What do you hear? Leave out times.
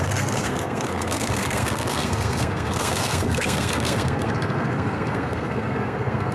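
Steady low rumble and hiss of background noise.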